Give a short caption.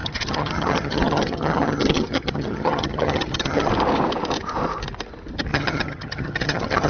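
Electric mountain bike ridden over a rough, stony trail: tyres crunching on rock and gravel, with a constant clatter and rattle from the bike.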